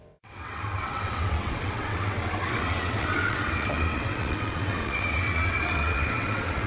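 Carousel turning: a steady low rumble with a few faint high squeals.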